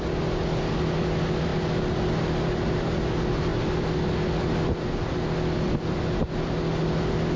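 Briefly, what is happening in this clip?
Mercury outboard motor running at a steady cruising speed, holding one even pitch, over a broad rush of wind and water past the boat.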